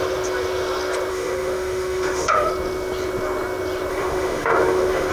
Tallinn, Baltijaam electrical pole - Tallinn, Baltijaam electrical pole (recorded w/ kessu karu)
hidden sound, contact mic recording of a tower holding electrical wires outside Nehatu Café at Tallinn's main train station